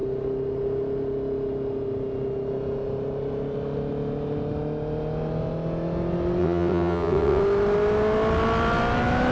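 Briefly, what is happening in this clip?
Honda CB650R inline-four through a full-system SC Project aftermarket exhaust, ridden on the road: a steady cruise.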